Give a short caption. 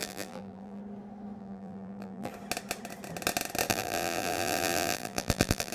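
Wire-feed welder arc crackling steadily as a bead is laid around the inside of a worn truck wheel hub bearing race, the weld being a trick to shrink the race so it can be removed.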